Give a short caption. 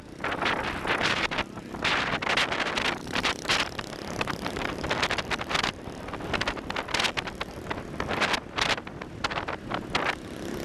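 Car driving at speed on a highway, with wind buffeting the microphone in irregular gusts over steady road and engine noise.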